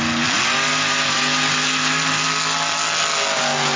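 Mud racing buggy's engine revving at the line, then launching at full throttle. Its pitch dips briefly and climbs about half a second in, then holds steady and high through the run, with a short dip near the end.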